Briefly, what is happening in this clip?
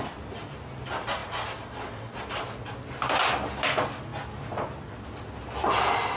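Paper bags weighted with cans of tuna rustling and crinkling on the feet as the legs are lifted.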